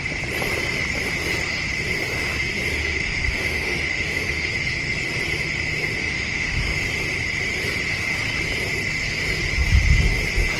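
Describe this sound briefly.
Steady chorus of night insects trilling without a break, with a few soft low thumps scattered through it.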